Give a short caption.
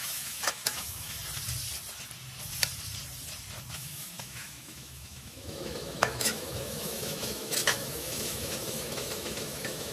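Shredded chicken and vegetables sizzling in oil in a karahi while being stirred and tossed with a steel spoon.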